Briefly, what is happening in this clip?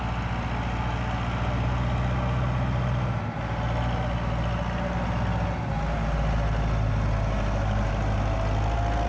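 Tractor engine running steadily as the tractor pushes snow with its front blade.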